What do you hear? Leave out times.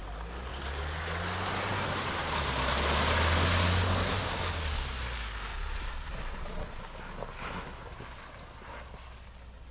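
Range Rover Sport driving through a deep muddy puddle, its engine revs rising and falling while the tyres splash and churn through the water.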